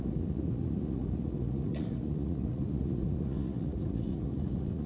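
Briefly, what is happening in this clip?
Steady cabin noise of a jet airliner in flight, heard from inside the cabin: a constant low rumble that does not change.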